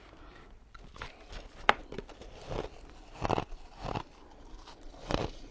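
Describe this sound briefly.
A metal spoon scraping and crunching through a plastic tub of shaved ice, with a small plastic packet crinkling as it is handled over the tub.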